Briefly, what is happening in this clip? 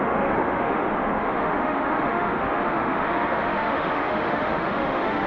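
Boeing 787-9 Dreamliner's Rolls-Royce turbofan engines running as the airliner rolls on the runway.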